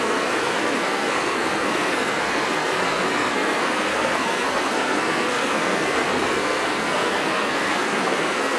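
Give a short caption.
Waterfall.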